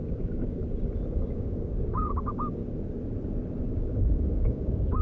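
Zebra dove calling: two short phrases of quick staccato coos, about three seconds apart, over a steady low rumble.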